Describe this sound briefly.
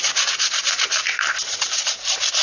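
A toothbrush scrubbing the wet plastic housing of a Siemens A40 mobile phone in soapy water, a rapid scratchy back-and-forth rubbing.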